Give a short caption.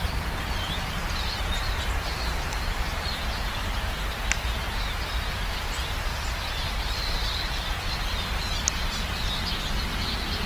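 Woodland ambience: a steady low rumble under many faint, high bird chirps.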